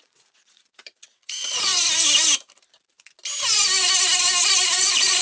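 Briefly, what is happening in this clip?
A drill with a 1-1/4 in diamond core bit plunge-cutting a faucet hole through a stone countertop. It runs in four short bursts of a steady whine, each dipping slightly in pitch as it starts, with silence between them.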